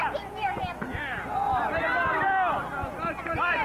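Many high voices shouting and chattering at once, children calling out over one another during an outdoor game, with no single clear speaker.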